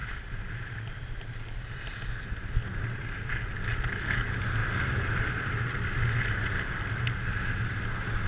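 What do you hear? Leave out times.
Skis sliding over packed snow, a steady rushing hiss, with wind rumble on the camera's microphone.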